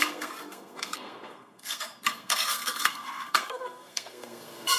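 Ceramic tiles clinking and scraping as they are handled and set down on a hard floor, a series of irregular sharp clicks, with a short ringing clink near the end.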